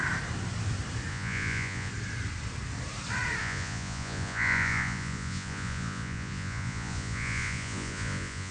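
Bird calls outdoors: about five short calls, each under a second and spaced a second or more apart, the loudest about four and a half seconds in, over faint low background noise.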